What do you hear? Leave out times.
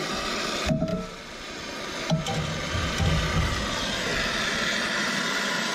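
Brazing torch flame burning with a steady hiss as it heats the copper refrigerant line joints, with a few sharp knocks of metal tools on the tubing.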